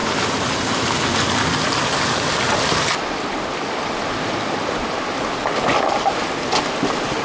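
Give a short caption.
Steady rush of river water.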